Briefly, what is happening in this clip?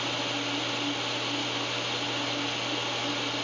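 TIG welding arc on stainless steel, running steadily at about 100 amps: a continuous buzzing hiss with no breaks.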